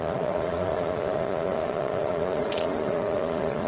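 Steady machine hum with an unchanging pitch, and one short faint click a little past halfway through.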